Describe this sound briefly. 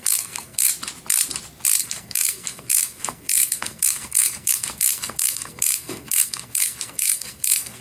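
Screwdriver ratchet clicking as screws are worked out of a vacuum cleaner motor.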